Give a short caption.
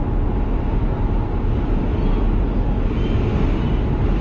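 New York City subway train running, a steady rumble with a faint motor whine that drifts slightly in pitch.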